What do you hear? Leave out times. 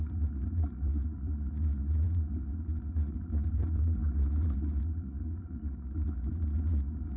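Wind noise on the microphone of a camera riding on a moving bicycle, with scattered knocks and rattles.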